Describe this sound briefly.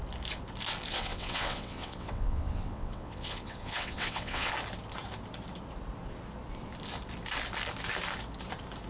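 Foil wrappers of Topps Chrome trading-card packs being torn open one after another.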